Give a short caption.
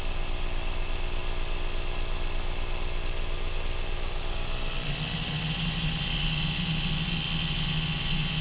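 Paramotor's engine and propeller running steadily in flight.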